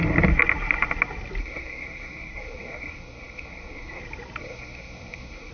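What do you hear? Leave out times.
Muffled knocks and bumps of handling a speargun-mounted camera underwater, over a faint steady hum.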